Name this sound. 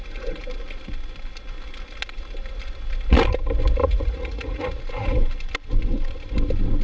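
speargun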